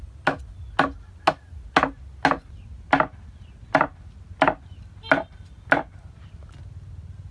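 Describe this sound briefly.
Meat cleaver chopping raw chicken into pieces on a thick wooden chopping block.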